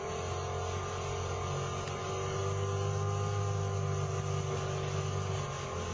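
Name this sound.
boat engine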